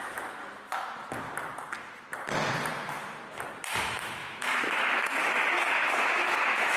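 Table tennis rally: a handful of sharp clicks as the ball is struck by the rackets and bounces on the table. The point ends, and from about four and a half seconds in spectators applaud loudly.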